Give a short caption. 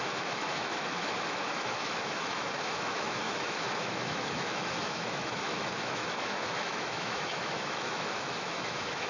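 Heavy rain falling steadily as an even hiss, with water pouring off a roof edge and scattered sharp taps of drops close by.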